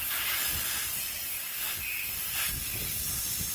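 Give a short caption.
Gravity-fed Blue-Point air blast gun blasting a Ducati 900SS cylinder head's combustion chamber and ports.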